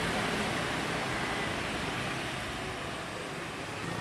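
A minivan driving past on the road, a steady rushing noise that fades slightly.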